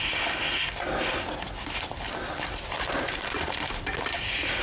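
Rustling and scattered light clicks of wiring being pushed into the back of a plastic motorcycle headlight housing: a rubber-sheathed cable and plastic connectors rubbing and knocking against the housing as they are tucked in.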